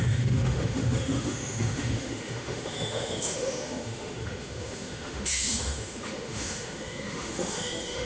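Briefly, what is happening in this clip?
Double-stack container cars of an intermodal freight train rolling past: a steady rumble and clatter of steel wheels on the rails.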